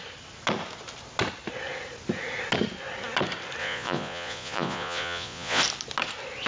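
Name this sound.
hatchet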